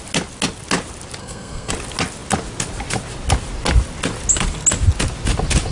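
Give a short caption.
Gloved hands patting and slapping a mound of damp sand into shape.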